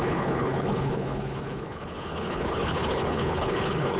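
A small four-seat helicopter's engine and rotor running steadily with a low hum as it lifts off, heard from inside the cabin. The sound dips a little about halfway and comes back up.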